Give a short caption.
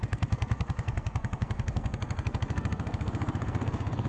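Royal Enfield's single-cylinder engine running through its stock exhaust while the motorcycle is ridden, a steady, rapid train of throaty exhaust beats.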